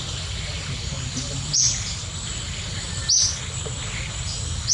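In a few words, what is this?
bird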